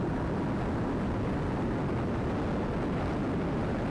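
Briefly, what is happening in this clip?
Kawasaki ZX-10R's inline-four engine running at sustained high speed, its pitch climbing slowly in places. It is largely buried under loud, steady wind rush over the microphone.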